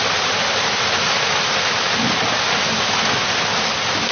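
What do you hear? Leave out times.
Steady, even hiss of background noise.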